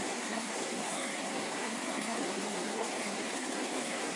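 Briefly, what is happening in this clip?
Steady, loud running noise of a fertilizer bagging line, with an inclined belt conveyor carrying granular fertilizer from a feed hopper up to the bagging machine.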